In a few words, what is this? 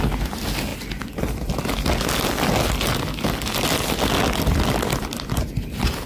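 packaging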